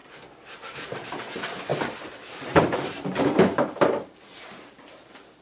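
Cardboard and packing rubbing and scraping as a boxed iMac is handled and pulled out of its box, with a cluster of louder squeaky rubs around the middle, then quieter handling.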